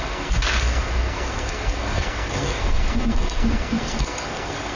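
Leather harness pieces and metal buckle straps being handled and set down on a cutting mat: scattered light clicks and knocks, with a thump about half a second in and a louder stretch of knocks around three seconds in.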